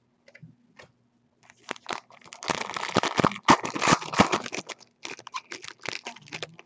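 Foil wrapper of a 2015 Panini Prestige football card pack being torn open and crinkled by hand. The tearing and rustling starts about one and a half seconds in and is loudest in the middle.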